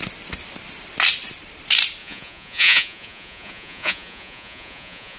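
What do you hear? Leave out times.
Wooden poles knocking and clattering as they are handled.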